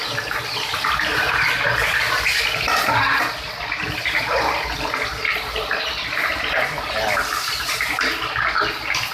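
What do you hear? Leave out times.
Climbing perch sizzling as they deep-fry in a pan of hot oil, a steady frying hiss.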